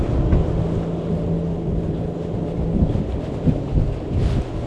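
Wind buffeting the microphone as a low, rough rumble, with a steady low hum from about half a second in until about three seconds in.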